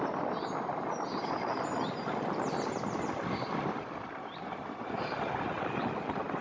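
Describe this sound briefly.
Steady rushing outdoor noise with birds chirping over it again and again.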